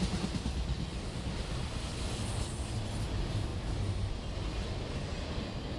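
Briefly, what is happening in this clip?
Loaded autorack freight cars rolling past at about 47 mph: a steady rumble and clatter of steel wheels on rail. High-pitched wheel noise swells and fades several times.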